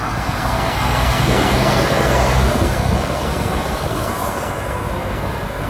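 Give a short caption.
Heavy truck diesel engines running close by as Volvo FH and Scania S500 tractor units drive past, a steady low engine note swelling as each one pulls through.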